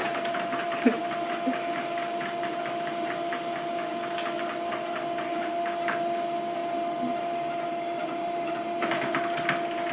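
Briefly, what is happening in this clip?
Electric treadmill running.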